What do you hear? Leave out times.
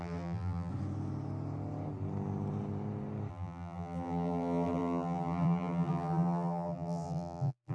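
Toyota Corolla AE86 coupe engine revving up and down hard as the car slides sideways through wet corners, the pitch climbing and falling with each throttle blip and shift.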